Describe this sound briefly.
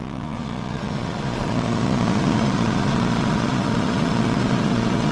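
A 1974 Plymouth Valiant's engine idling steadily, shortly after being started.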